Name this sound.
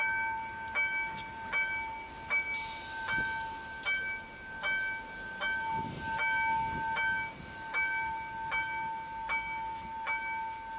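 crossing bell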